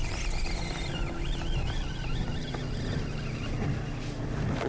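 Motorboat engine running steadily, with wind buffeting the microphone.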